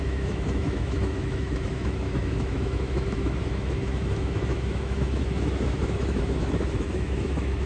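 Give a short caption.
Can-Am Maverick X3 RC side-by-side's turbocharged three-cylinder engine running steadily under load while its 72-inch poly plow pushes deep snow.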